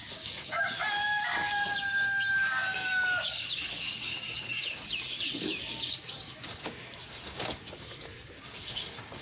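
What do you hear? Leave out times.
Farmyard sounds.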